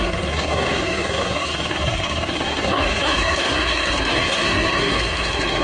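SYM Jet scooter's two-stroke engine running at idle on its stand and being blipped: about five short revs in the second half, each rising and falling in pitch. It is being test-run with a newly fitted no-rev-limit GY6 CDI.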